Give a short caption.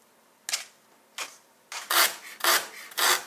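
Cleaver chopping garlic on a bamboo cutting board.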